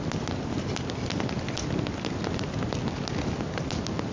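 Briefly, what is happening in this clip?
Wood campfire crackling.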